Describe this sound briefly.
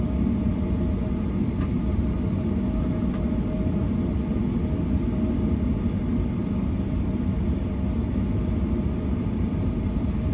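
Airliner jet engines running at low taxi power, heard from inside the passenger cabin as a steady low drone with a few faint whining tones.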